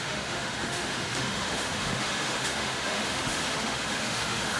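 Motorboat engine running steadily as a white cabin cruiser passes close by at low speed.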